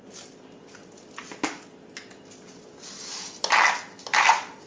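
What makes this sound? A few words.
spice grinder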